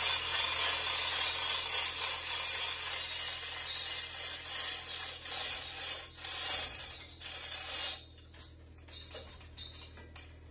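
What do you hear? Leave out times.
Metal clinking and rattling from a chain hoist's chain, with a steady low hum underneath.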